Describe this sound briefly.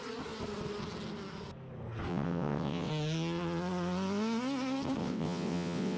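Ford Escort Mk1 rally car engine revved hard at full throttle. Its pitch climbs, drops back and climbs again over several passes, with abrupt cuts between them.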